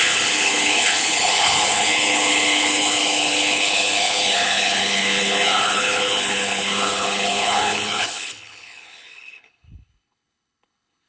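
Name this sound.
power tool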